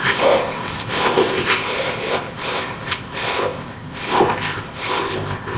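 Fabric webbing drive belt being slid through the hands and the kBox4's pulley and locking mechanism to lie smooth: a run of rubbing, swishing strokes, one or two a second.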